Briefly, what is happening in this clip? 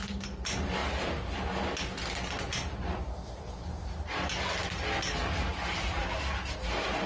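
A click-type torque wrench ratcheting on the camshaft bolt of a Gen 3 392 Hemi as the bolt is tightened toward its 90 ft-lb spec. A few separate clicks and knocks come first.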